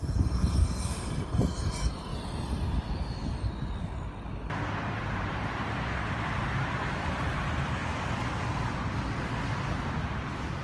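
Steady vehicle and road noise with a low rumble. About four and a half seconds in it changes abruptly to an even, steady hiss.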